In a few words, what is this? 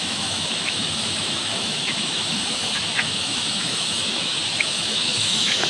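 ambient hiss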